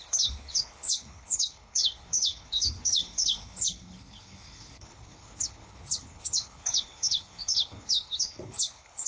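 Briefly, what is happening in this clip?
Saffron finch (canário-da-terra) singing.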